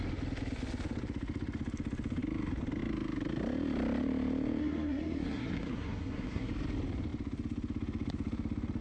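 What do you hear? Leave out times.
Kawasaki 450 single-cylinder four-stroke dirt bike engine running under a rider off-road, heard over steady wind noise.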